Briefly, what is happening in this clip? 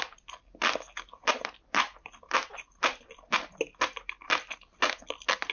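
Close-miked chewing of flying fish roe and sea grapes.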